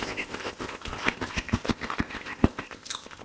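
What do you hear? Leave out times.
Close-miked crunching and chewing of crispy fried chicken: loud crackly bites of the battered crust and wet chewing.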